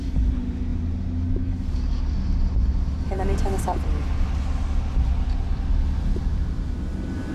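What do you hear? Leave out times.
Steady low engine and road rumble heard from inside a van's cabin as it drives.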